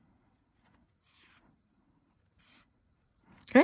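Two faint, brief rustles of acrylic yarn and knitted fabric as a yarn needle is drawn through the stitches in hand-sewing, with near silence between them.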